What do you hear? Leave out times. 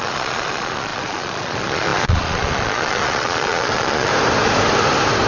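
Wind buffeting the microphone on a ship's open deck, over a steady rush of sea and ship noise, with a couple of brief low thumps.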